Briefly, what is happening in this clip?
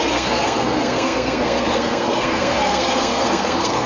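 A field of NASCAR Xfinity Series stock cars running at racing speed, their V8 engines blending into one loud, steady drone.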